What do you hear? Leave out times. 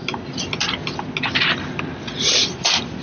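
Stylus tapping and scratching on a tablet surface during handwriting.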